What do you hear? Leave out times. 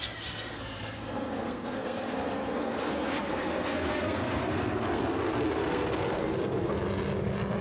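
Avro Vulcan's four Rolls-Royce Olympus turbojets during a display pass.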